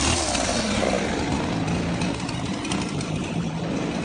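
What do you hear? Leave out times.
Two-stroke chainsaw running at high revs while cutting through a large log. The engine's pitch sags and recovers as the chain bites into the wood.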